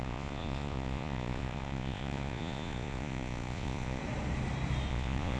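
Steady rumble of road traffic and heavy vehicles.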